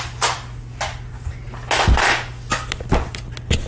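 Irregular sharp clicks and knocks from Nerf play, with a louder thump about two seconds in and a quick run of light clicks near the end.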